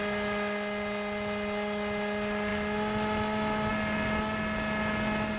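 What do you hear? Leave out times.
RC airplane's motor and propeller heard from a camera on board in flight.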